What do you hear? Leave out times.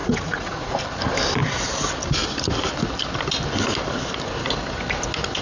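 Two people eating with their hands: chewing, mouth smacks and fingers working rice and steamed fish on plates, an irregular run of small clicks and smacks.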